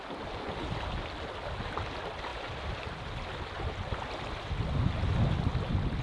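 Steady rushing of river water, with gusts of wind buffeting the microphone in low rumbles that grow stronger near the end.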